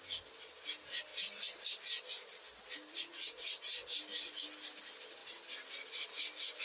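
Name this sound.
frying food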